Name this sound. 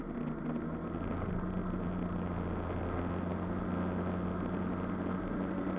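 motor scooter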